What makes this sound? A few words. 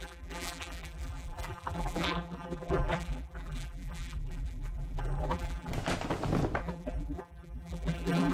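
plastic packaging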